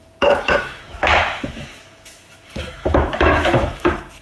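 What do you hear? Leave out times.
Irregular scraping and rubbing strokes on a wooden tabletop, with light knocks from the tool.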